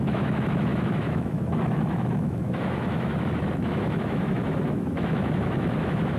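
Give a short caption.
Rapid, continuous machine-gun and cannon fire from attacking aircraft over the steady drone of their engines.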